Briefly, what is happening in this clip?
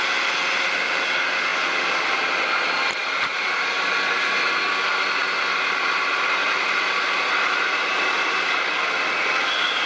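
Snowmobile engine running steadily as the machine travels along the trail.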